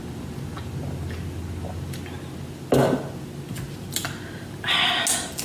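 A cup set down on a wooden table with one sharp knock about two and a half seconds in, followed by a few light clicks and a short plastic rustle as a laptop charger is handled.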